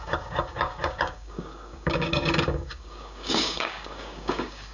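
Scalpel blade scraping in short, quick strokes, about four a second, along the edge of a steel bar as excess hot-melt glue film is trimmed off. The strokes stop after about a second. A longer rubbing scrape follows, and near the end a scrape and a sharp click, fitting the scalpel being put down on the bench.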